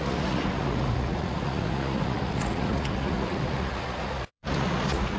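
Boat motor running steadily, a low hum under heavy wind noise on the microphone. The sound cuts out completely for a split second about four and a half seconds in, then resumes.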